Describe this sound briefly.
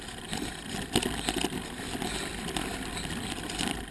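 Mountain bike on a rough dirt trail, a steady rattle and rumble with many small irregular clicks.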